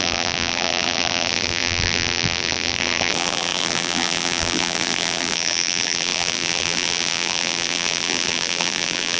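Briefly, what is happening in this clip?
Mountain stream rushing over rocks and small cascades: a steady rush of water.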